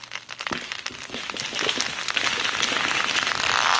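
Douglas fir giving way at its felling cut and falling: a rapid run of sharp cracks and splintering that builds into a rushing crash of branches through the canopy, growing louder toward the end.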